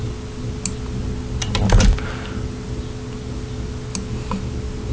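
A few sharp clicks of a computer keyboard and mouse, bunched together about two seconds in, as shortcut keys are pressed and objects clicked and dragged, over a faint steady hum.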